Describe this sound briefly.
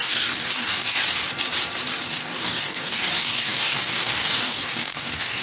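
Thin plastic bag crinkling and rustling continuously as hands work it.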